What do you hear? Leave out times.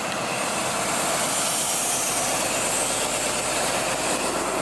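A Class 43 HST's Mark 3 Pullman coaches rolling past as the train pulls out of a station, with a steady hiss and wheels clicking over the rail joints.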